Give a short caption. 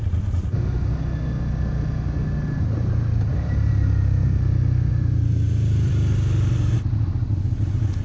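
Motorcycle engine starting and running, revved up and down a couple of times, on a bike with an intermittent starting problem.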